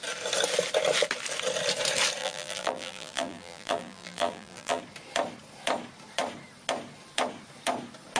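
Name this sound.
hammer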